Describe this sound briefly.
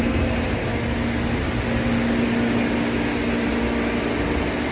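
Electric subway train at the platform behind the screen doors, giving a steady hum with a few held low tones from its onboard equipment.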